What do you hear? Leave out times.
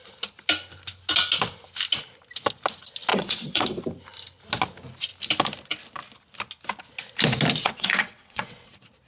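Metal hand tools clicking and clinking irregularly, with short knocks, as the starter's 14 mm mounting bolts are worked loose on a Toyota 4.7 V8.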